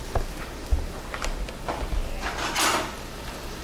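Breaded mullet roe frying in hot pork lard in a frying pan: a soft, low sizzle with scattered small crackles, quiet because the roe holds little water. A brief louder rustle or clatter comes about three seconds in.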